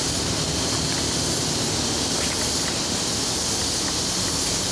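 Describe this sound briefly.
Loud, steady chorus of tropical forest insects: a continuous high-pitched hiss that fills the jungle, with a couple of faint clicks.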